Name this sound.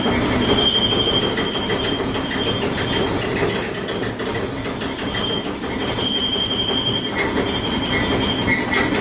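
car engine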